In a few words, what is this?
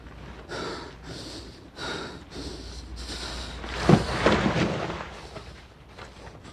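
breathing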